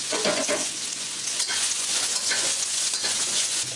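Sliced onions, ginger and red and green bell peppers sizzling steadily in hot oil in a wok on high heat, with a couple of brief knocks.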